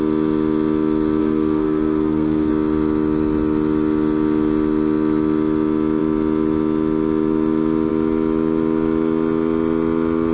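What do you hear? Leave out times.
Small motorcycle engine running steadily at highway cruising speed, with wind rumble on the helmet-mounted camera.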